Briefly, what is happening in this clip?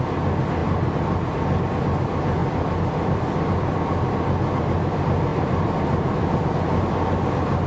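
Steady engine drone of a ship underway with a rush of water noise, level throughout.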